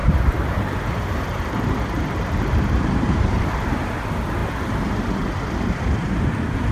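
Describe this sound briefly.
Steady outdoor background noise with an irregular low rumble underneath.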